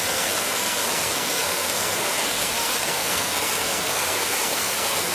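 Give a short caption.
Mountain stream running steadily over rocks and pools: an even, unbroken rushing of water.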